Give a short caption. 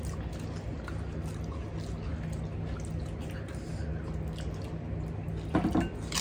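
Crisp gol gappa (pani puri) shells cracking as fingers poke holes in them.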